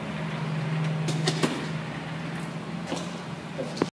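A steady low hum, with a few faint clicks and rustles.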